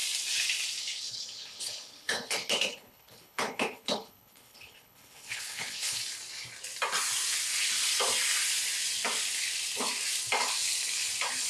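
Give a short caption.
Tempering spices (garlic cloves, dal, mustard and cumin seeds) sizzling in hot oil in a pan, with a steel ladle stirring and tapping against the pan.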